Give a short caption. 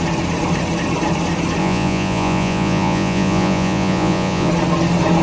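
Automatic toilet-roll converting line with lamination running: a steady machine hum with a low drone.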